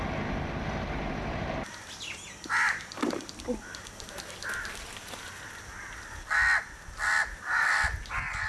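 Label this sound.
bird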